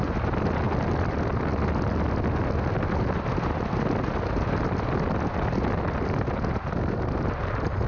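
Steady, heavy rumble of a 2006 Mini Cooper S on the move: road and engine noise mixed with wind buffeting the microphone.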